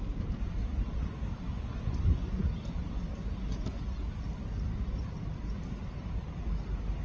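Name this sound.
ambience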